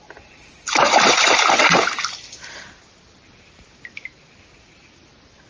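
Water splashing and sloshing for about a second, a quick run of slaps and splashes about half a second in. Throughout, an insect chirps high and steadily about once a second.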